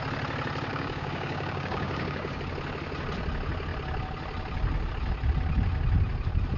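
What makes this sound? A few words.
pickup truck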